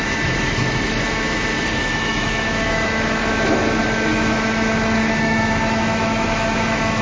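Hydraulic cardboard baler's electric motor and hydraulic pump running: a steady hum with a higher whine over it.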